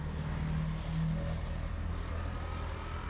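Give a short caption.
Street traffic noise: a steady rumble of passing cars.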